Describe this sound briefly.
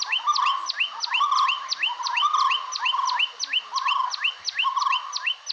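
Forest birds calling.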